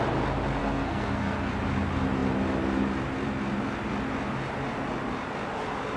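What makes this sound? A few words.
wind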